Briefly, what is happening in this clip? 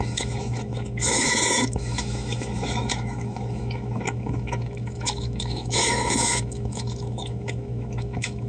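A person eating instant cup ramen.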